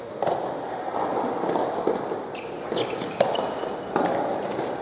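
Soft tennis rally: rackets striking the soft rubber ball and the ball bouncing on the hard court, a series of sharp hits roughly every half second to a second, echoing in an indoor hall.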